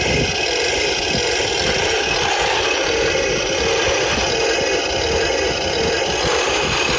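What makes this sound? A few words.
RC tank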